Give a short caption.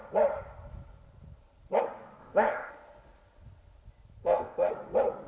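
A dog barking loudly, about a dozen barks in clusters of one to four.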